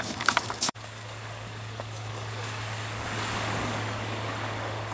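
Calm sea washing gently on a shingle beach: an even, steady hiss, with a steady low hum underneath. A few sharp clicks in the first second end at a sudden break.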